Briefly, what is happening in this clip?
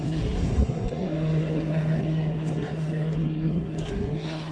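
Boat motor running with a steady, even hum, over rumbling wind and water noise on the microphone.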